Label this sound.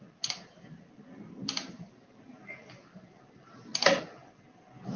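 computer mouse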